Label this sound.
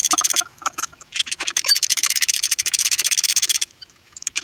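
ratchet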